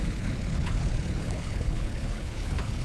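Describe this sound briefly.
Wind buffeting an outdoor microphone, giving a low, uneven rumble.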